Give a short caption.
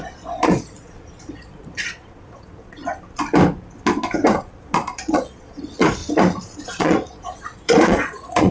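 A spatula stirring and scraping a thick soya chunk keema mixture in a cooking pot, in irregular short strokes with pauses between them.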